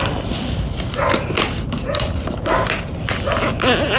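Origami paper being folded and creased by hand: scattered crisp crinkles and short sharp clicks as the sheet is pressed flat.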